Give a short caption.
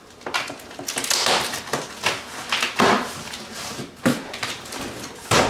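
Scissors slicing along packing tape on a large cardboard box, in irregular rasping and scraping strokes with cardboard rustling and creaking.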